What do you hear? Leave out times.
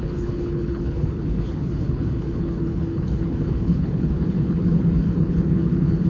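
Airbus A319's CFM56 engines heard from inside the passenger cabin at low power while taxiing: a steady low rumble with a steady hum.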